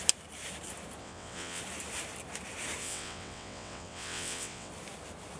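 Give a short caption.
Small knife blade scraping bark off a thin stick in short strokes.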